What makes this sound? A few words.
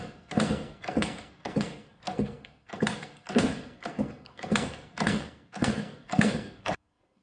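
motorcycle kick-start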